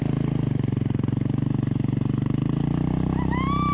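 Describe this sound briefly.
Small engine of the towing vehicle running steadily under load as it pulls a sled over snow.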